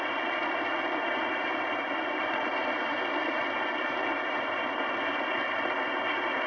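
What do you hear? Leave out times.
Steady hiss and static from the Apollo 10 crew's onboard voice recording, with the crew silent.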